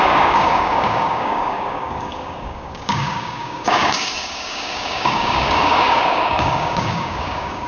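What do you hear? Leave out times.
Racquetball backhand practice: the ball dropped and bounced on the hardwood floor.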